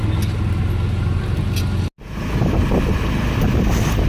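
Auto-rickshaw ride heard from inside the cab: a steady low engine hum. It breaks off suddenly about two seconds in, then comes back as a louder, rougher rumble of the moving vehicle.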